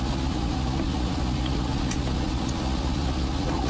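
Steady low hum with a faint hiss, broken by a few faint ticks.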